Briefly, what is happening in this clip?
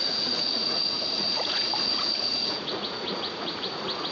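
Water splashing and trickling.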